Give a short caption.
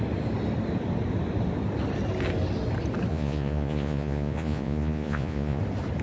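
Wind buffeting the microphone.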